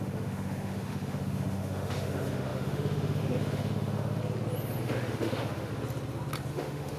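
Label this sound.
vehicle engine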